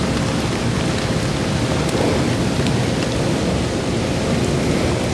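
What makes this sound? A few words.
ambience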